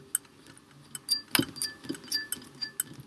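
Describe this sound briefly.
Light, irregular metal clicks and ticks from a microphone stand and shock mount being handled and screwed tight.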